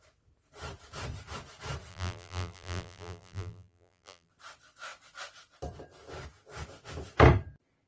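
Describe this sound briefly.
Boiled potato being grated on a hand grater.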